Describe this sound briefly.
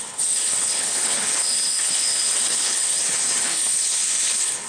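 Automatic laser tube cutting machine cutting a metal tube: a loud, steady, high hiss of gas blowing from the cutting head.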